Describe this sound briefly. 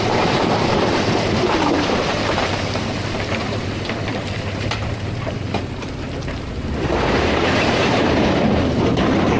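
SDLG wheel loader's diesel engine running while its bucket pushes loose rock across the gravel bank, with three spells of stones scraping, clattering and tumbling over the edge, the last ending in splashing into the water.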